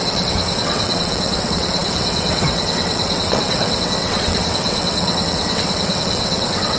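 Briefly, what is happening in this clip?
Forest ambience of steady, high-pitched insect trilling.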